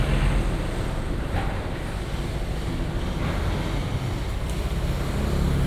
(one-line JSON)
{"title": "Ln., Sec., Heping E. Rd., Da’an Dist. - Construction Sound", "date": "2012-05-31 14:21:00", "description": "Traffic Sound, Construction Sound, Building site, Building demolition renovation\nSony PCM D50+ Soundman OKM II", "latitude": "25.03", "longitude": "121.55", "altitude": "24", "timezone": "Asia/Taipei"}